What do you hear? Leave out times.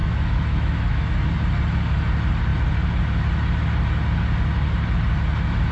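Cummins ISX diesel engine of a 2008 Kenworth W900L running low and steady as the truck creeps slowly into a parking spot.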